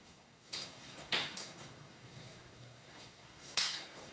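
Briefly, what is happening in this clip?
Rustling and handling noises from a person moving about.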